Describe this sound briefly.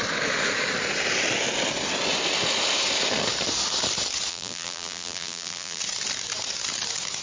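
Category 1 ground fountain firework spraying sparks with a loud, steady hiss.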